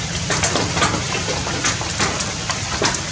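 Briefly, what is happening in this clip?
Rain falling on tree leaves.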